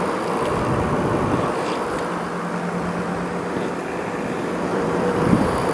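Small fans of a USB laptop cooling pad running with a steady hum and whir, picked up by a handheld microphone moved close over each fan in turn. The hum's steady tone drops out for about a second early on, and there is a brief bump near the end. The fan noise is put down to a factory design defect.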